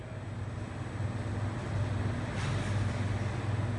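Steady low machine hum from an EOS M290 laser powder-bed fusion metal 3D printer running.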